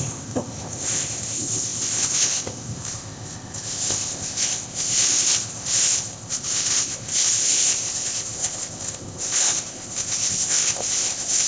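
Plastic cling film crinkling and rustling in irregular bursts as raw fish fillets are laid on it and shifted about on a cutting board, over a faint low steady hum.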